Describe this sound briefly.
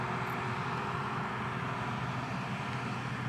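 Claas Dominator 108 combine harvester running steadily while harvesting wheat: a continuous engine and machinery drone with a constant low hum.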